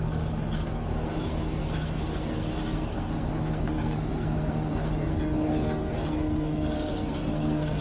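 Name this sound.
brown thrasher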